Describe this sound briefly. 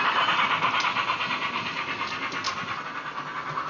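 Wheeltappers steam sound file on the DCC sound decoder of a Bachmann Webb Coal Tank model locomotive, playing through a small sugarcube speaker: a steady run of exhaust beats as the engine runs.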